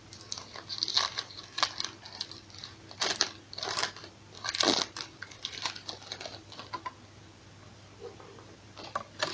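Baseball card pack wrapper being torn open and crumpled by hand: a run of short crinkling rustles, a brief lull, then a few more crinkles near the end.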